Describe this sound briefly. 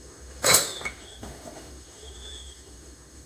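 Metal kitchen clatter of steel pots and a ladle as cut vegetables go into a pressure cooker of cooked dal.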